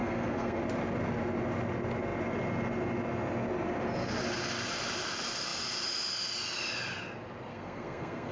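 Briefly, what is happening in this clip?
Homogenizing emulsification mixer running: a steady mechanical hum and whine from its homogenizer and stirrer, with several steady tones.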